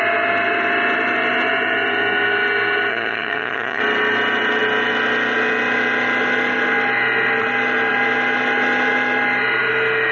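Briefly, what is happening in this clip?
Engine of a GBS Zero open-top kit sports car droning at a steady cruise, a layered hum whose pitch drifts slowly up and down with engine speed.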